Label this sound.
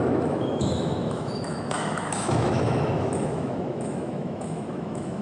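table tennis ball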